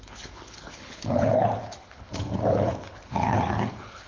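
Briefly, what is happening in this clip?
Great Danes growling playfully in short repeated bursts while tugging on a rope toy, with a couple of brief quieter pauses: play growling during tug of war, not aggression.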